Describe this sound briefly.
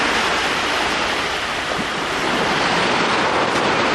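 Small sea waves breaking on a sand-and-pebble beach.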